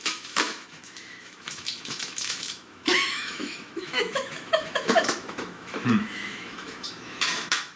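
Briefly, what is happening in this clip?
Packaging being torn open and handled: a run of rips, crinkles and light taps of paper and tape against a cardboard box.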